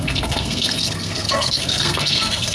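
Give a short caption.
Metal utensils clinking against a wok and bowl.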